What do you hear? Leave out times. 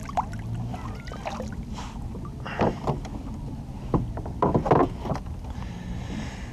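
Kayak paddle strokes dipping and splashing through the water.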